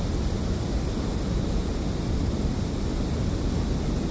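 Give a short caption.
Steady low rushing noise of wind on the microphone, with no distinct events.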